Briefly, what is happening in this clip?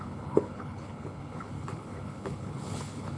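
Close-up biting and chewing of crispy fried chicken.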